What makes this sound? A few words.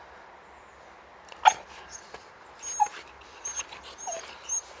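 dog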